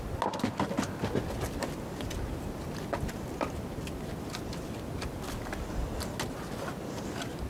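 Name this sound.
axe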